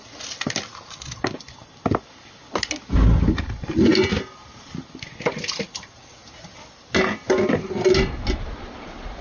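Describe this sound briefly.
Small knife slicing a tomato by hand over a plastic bowl: a run of short, irregular cuts and taps, with a few heavier knocks from the bowl and kitchenware being handled.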